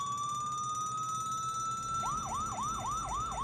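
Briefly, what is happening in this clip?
Police car siren.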